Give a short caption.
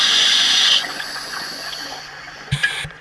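A scuba diver breathing underwater through a regulator.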